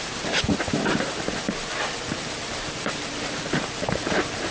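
Close handling noise on the microphone from a cat moving against the recording device: soft rustling with a few sharp clicks, the loudest about three seconds in.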